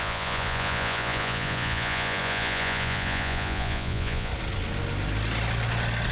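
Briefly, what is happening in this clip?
A John Deere 2038R compact tractor's diesel engine running as its grapple carries a big load of brush and limbs.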